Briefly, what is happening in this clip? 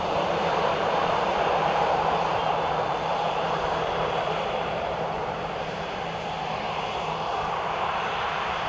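Boeing 737-800's CFM56 turbofan engines, a continuous jet roar that swells and eases over the half-minute.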